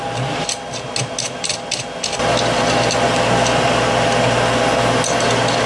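Light metal clicks and taps of a power-supply bracket and its screws against a metal chassis rail as the bracket is positioned and a hex key starts the screws. A steady hum comes in about two seconds in and carries on under the clicks.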